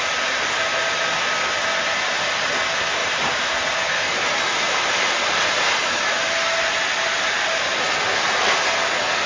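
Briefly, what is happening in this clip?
Electric heat gun blowing hot air: a steady rushing hiss with a faint whine. It is softening a carbon-fibre composite sheet being laid over a plaster mold.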